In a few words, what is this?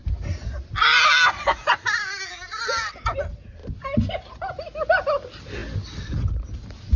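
scream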